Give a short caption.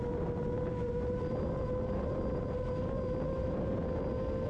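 7-inch FPV quadcopter's Emax Eco II motors and HQ tri-blade propellers whining in flight: one steady buzzing tone that dips and rises slightly with throttle, over a constant rushing noise.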